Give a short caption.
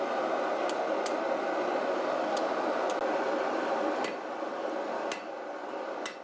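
A hand hammer strikes a red-hot steel bar on an anvil, forging a flat on the bar's end.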